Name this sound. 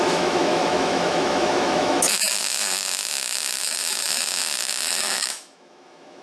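MIG welder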